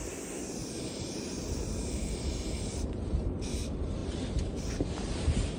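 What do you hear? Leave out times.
Aerosol spray paint hissing out of a can in stretches.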